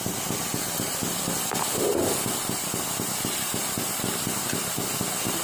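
Wheat-flour jalebi batter frying in hot ghee: a steady crackle of quick pops, several a second, over a faint sizzle as fresh spirals are piped into the oil. A short louder sound comes about one and a half seconds in.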